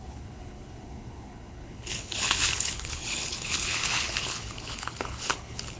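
Crinkling and rustling of a wrapper being handled as cascarilla is unwrapped and applied by hand, coming in uneven bursts, loudest about two to three seconds in, with a couple of sharp clicks near the end.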